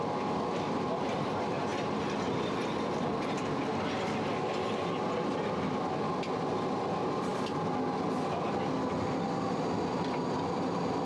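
Sécheron T9 electric locomotive running over narrow-gauge track, heard from its cab: steady running noise with wheel clatter over the rails and a faint steady whine. A few sharp clicks come about halfway through.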